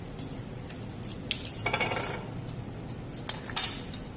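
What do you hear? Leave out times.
Scattered sharp clicks and clinks of crab shell being pulled apart by hand and set down against a ceramic plate.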